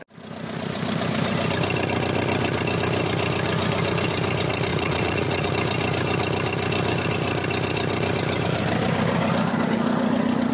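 Vintage red farm tractor's engine running steadily at low speed, an even stream of firing pulses. The sound comes in about half a second in.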